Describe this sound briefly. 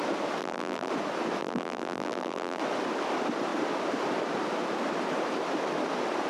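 Steady, unbroken rush of running water from a stream.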